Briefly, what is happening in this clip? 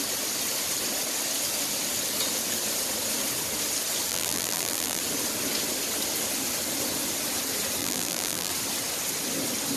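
Heavy rain pouring down in a steady downpour during a thunderstorm.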